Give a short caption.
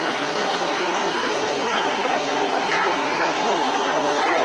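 Diesel fuel rushing from a truck-stop pump nozzle into a semi truck's fuel tank, a loud steady rush.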